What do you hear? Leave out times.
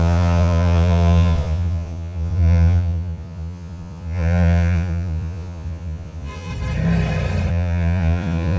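Several cars pulling away one after another, their engines revving up in repeated rising sweeps of pitch as each accelerates off.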